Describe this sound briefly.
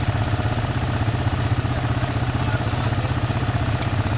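Honda side-by-side UTV engine idling as the vehicle creeps along at low speed, a steady low drone with no revving.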